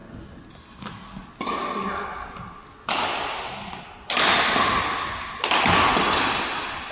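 Badminton rackets striking a shuttlecock in a rally: sharp cracks about every second and a half, getting louder through the rally, each ringing on in the echo of a large sports hall.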